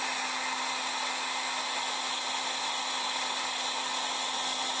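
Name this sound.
hair dryer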